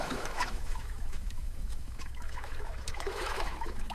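Water lapping and splashing irregularly against a boat's hull, over a steady low rumble.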